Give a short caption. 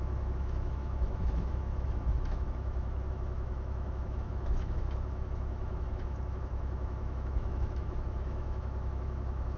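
Cab noise of a Volvo semi-truck cruising at highway speed: a steady low drone of diesel engine and road rumble heard from inside the cab, with a few faint ticks.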